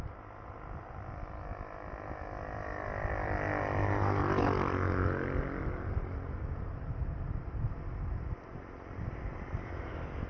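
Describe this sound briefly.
Wind buffeting the microphone of a moving bicycle, and a motor vehicle passing close by.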